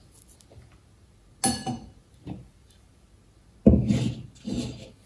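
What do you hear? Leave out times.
Hands handling a bamboo bowl and bread dough on a wooden table: a few knocks and soft thumps.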